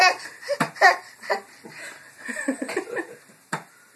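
Giggling laughter in short, high-pitched bursts, then quieter vocal sounds and a single sharp tap near the end.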